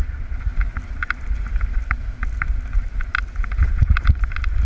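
Wind buffeting the microphone of a mountain bike descending fast over rough trail, with frequent quick clicks and rattles from the bike and a few heavier knocks about three and a half seconds in.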